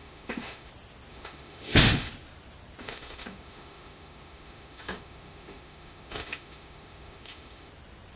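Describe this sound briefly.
Steady high-pitched insect chorus, like autumn crickets.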